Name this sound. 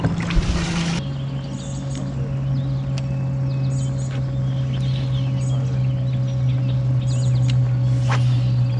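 trolling motor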